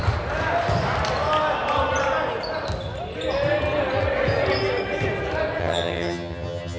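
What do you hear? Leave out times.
A volleyball bounced a few times on a hardwood gym floor, each bounce a sharp knock that echoes in the large gym, under indistinct voices of players and spectators.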